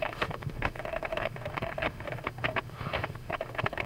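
Handling noise close to the microphone: a rapid, irregular run of clicks and rubbing as the recording device is gripped and moved about.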